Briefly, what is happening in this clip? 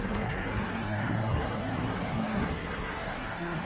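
Fat-tire bicycle rolling along a concrete sidewalk: a steady rushing noise of tyres and air, with a low drone that wavers in pitch.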